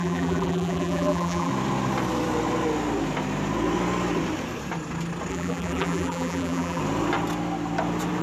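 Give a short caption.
JCB 3DX backhoe loader's four-cylinder diesel engine running under load, revving up and down several times as the backhoe arm and bucket work, with a few sharp knocks.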